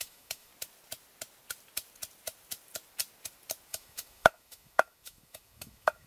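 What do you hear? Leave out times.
Wooden pestle pounding garlic cloves in a wooden mortar.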